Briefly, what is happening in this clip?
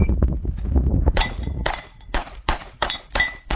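Shot-timer start beep.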